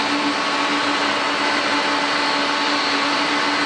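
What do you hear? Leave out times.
Jet airliner's turbine engines running steadily at low power.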